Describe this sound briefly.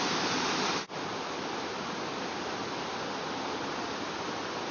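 Mountain stream cascading over rocks in small waterfalls: a steady, loud rush of water.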